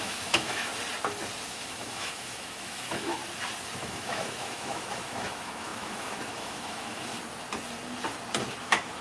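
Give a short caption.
Food sizzling steadily in a frying pan on a gas burner.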